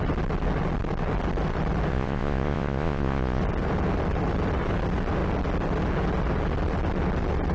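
1930 Ford Model A's four-cylinder engine running steadily at road speed, heard from inside the cab with road and wind noise mixed in. The engine is running on a newly fitted FSI distributor.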